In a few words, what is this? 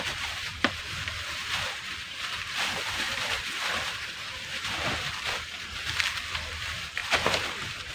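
plastic bag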